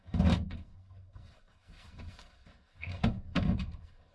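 Van bucket seat being shoved and set down onto its floor mounting bolts: two loud bumps and scrapes, one just after the start and one about three seconds in, with softer rustling and handling in between.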